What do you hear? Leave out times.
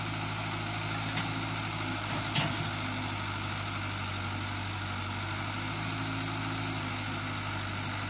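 Caterpillar E70 excavator's diesel engine running at a steady idle.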